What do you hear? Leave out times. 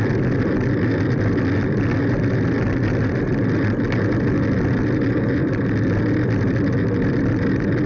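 Steady wind and road rumble on a camera mounted on a fixed-gear bicycle rolling along a paved road, unchanging throughout.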